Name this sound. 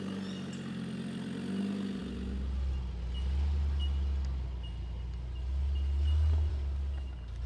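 car engine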